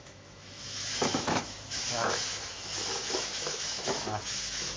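Plastic tool carry case being opened and its contents handled: a few sharp clicks and knocks of hard plastic, the loudest about one to one and a half seconds in, with rustling and scraping between.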